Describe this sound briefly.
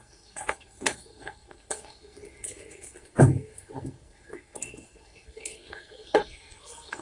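Eurasian red squirrel rummaging and feeding in a wooden tray of sunflower seeds and shells: scattered sharp clicks and taps of seeds, shells and claws on wood.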